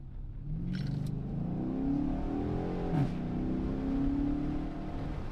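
2019 Dodge Charger Pursuit's 5.7-litre Hemi V8 at full throttle through an exhaust with the rear mufflers deleted. The revs climb, drop sharply at an upshift about three seconds in with a burble from the exhaust, then climb again before easing off.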